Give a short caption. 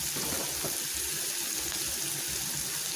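Diced onion sizzling in oil in a frying pan, a steady hiss, while sliced button mushrooms are added by hand.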